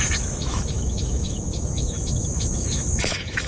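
A tiksay fishing spear gun fires once about three seconds in, a single sharp crack. A steady insect chirring carries on behind it.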